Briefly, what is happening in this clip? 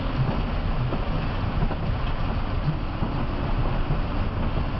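Inside the cabin of a Mercedes-Benz OH 1526 coach driving in heavy rain: its six-cylinder diesel engine running steadily under a dense rush of road and rain noise, with small ticks scattered throughout.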